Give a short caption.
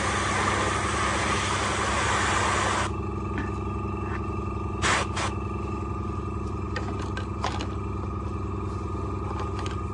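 Fengda starter airbrush spraying paint onto a miniature aircraft.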